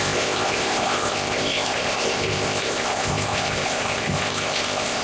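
Water falling steadily from a rock-wall water feature into a garden pond, a constant splashing rush.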